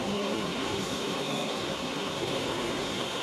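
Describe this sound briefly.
Hoover Dual Spin Pet upright carpet cleaner running as it is pushed over carpet: a steady suction-motor whine over a rushing noise.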